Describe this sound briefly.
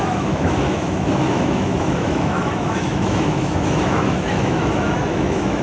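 Steady running noise of an R142 subway train heard from inside the car between stations: a loud, even rumble of wheels on rail, with a little clickety-clack.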